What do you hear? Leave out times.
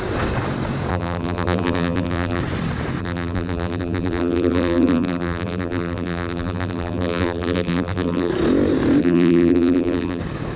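KTM 350 EXC-F's single-cylinder four-stroke engine running under way on a dirt bike, its pitch rising and falling again and again as the throttle is opened and closed.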